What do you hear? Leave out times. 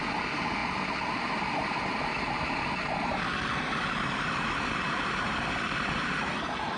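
Handheld gas torch burning with a steady hiss while heating a cable lug for soldering.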